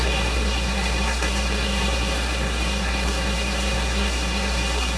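Steady electrical mains hum with a buzz of many evenly spaced overtones, picked up by the recording's microphone chain. A few faint clicks, keystrokes as code is typed, come about a second in, a little after three seconds and near the end.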